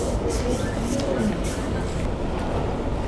Antwerpen, Belgique - Groenplaats metro station
A long walk into the Groenplaats metro station (it means the green square, but today nothing is green here !). Starting with an accordion player. After, some metros passing in the tunnel, with strong rasping, and at the end, a girl singing something I think it's Alela Diane, but I'm not quite sure (to be completed if you recognize !).